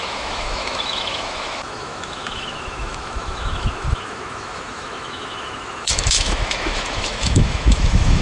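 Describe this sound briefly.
A rabbit chewing leafy greens close up.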